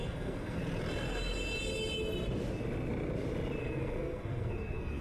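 Motorcycle riding slowly through town traffic: a steady engine and road rumble. A high, thin tone sounds from about a second in for about a second and a half, and shorter high tones follow.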